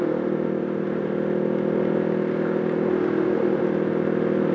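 Kawasaki Ninja 650R parallel-twin engine running at steady revs under way, with a hiss of wet road and wind underneath.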